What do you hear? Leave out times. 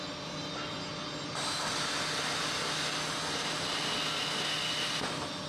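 Steel plate being cut with a handheld power cutting tool in two long passes.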